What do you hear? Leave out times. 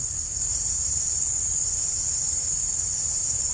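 Steady, high-pitched chorus of insects.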